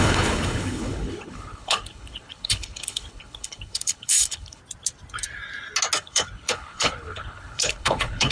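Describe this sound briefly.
Irregular plastic clicks and knocks of wiring-harness connectors and clips being handled and fitted.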